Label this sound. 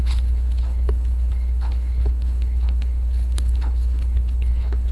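toothpick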